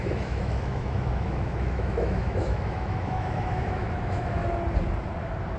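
Busy freeway traffic passing close by: a steady rush of tyres and engines, with a faint whine near the middle that drifts slightly lower in pitch.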